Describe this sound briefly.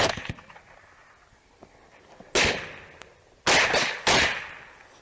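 Rifle shots fired at hogs through a thermal scope.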